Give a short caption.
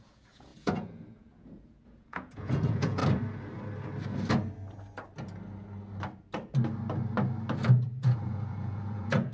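Booklet maker (RM BM 35 SF staple-folder) working a set of sheets in automatic mode: its motors hum while it gives repeated clunks and clicks.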